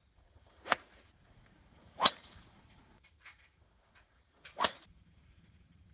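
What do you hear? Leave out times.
Golf clubs striking balls off driving-range mats.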